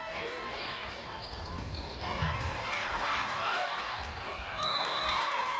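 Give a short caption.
Volleyball rallies in a gymnasium: the ball thudding off players' arms and hands again and again, with players' and spectators' voices and shouts.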